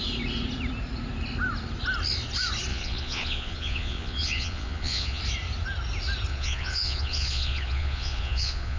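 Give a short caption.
Birds chirping and calling in many short notes over a steady low background rumble.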